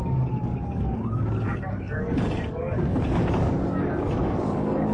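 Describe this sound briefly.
Police siren wailing.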